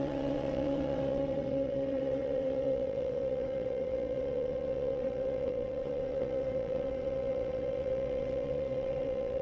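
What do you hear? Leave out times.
Forage-harvesting machinery running steadily.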